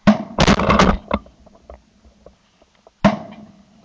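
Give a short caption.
Shotgun blasts at Canada geese coming in over water.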